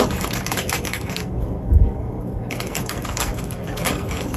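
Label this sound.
snack wrapper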